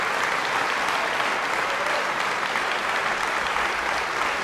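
Concert hall audience applauding steadily; the applause cuts off suddenly near the end.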